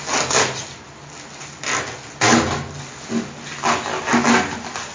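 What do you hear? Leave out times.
Blue protective plastic film being pulled and crinkled on a stainless steel gas range cooktop, in a series of irregular short rustling bursts.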